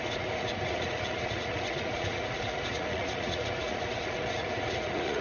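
Lennox gas furnace running with its burners lit: a steady hum and rush with a faint, constant whine, unchanging throughout.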